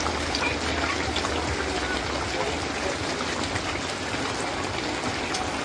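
Steady hubbub of a dense market crowd: many people talking at once, with no single voice standing out.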